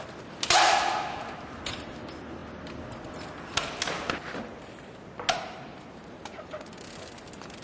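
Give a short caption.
Trials bike knocking against metal obstacles as the rider hops between them: a series of sharp knocks and clangs, several ringing on with a metallic tone.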